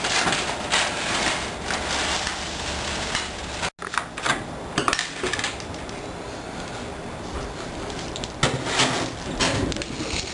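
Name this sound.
cereal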